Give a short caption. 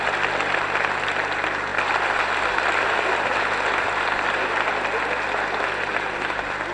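Theatre audience applauding after a ballet number.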